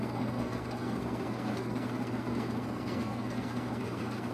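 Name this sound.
drill press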